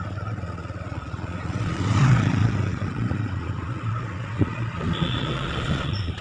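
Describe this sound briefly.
TVS Apache single-cylinder motorcycle engine running while under way, with wind noise over it.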